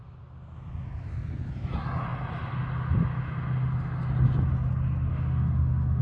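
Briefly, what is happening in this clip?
Highway traffic passing.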